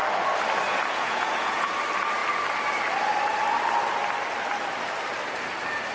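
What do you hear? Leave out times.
Arena audience applauding after the skating pair is introduced.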